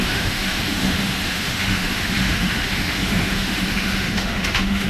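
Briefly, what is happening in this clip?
Shay geared steam locomotive running, heard from on board: steady steam hiss and running noise.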